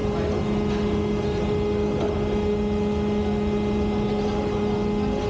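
Ship's electro-hydraulic steering gear running: a steady machinery hum with two strong constant tones over an even mechanical drone.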